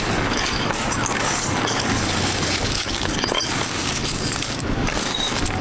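Broken green bottle glass shards clinking and scraping as hands rake and scoop them across a wooden board, many small tinkling clicks over a steady noisy background.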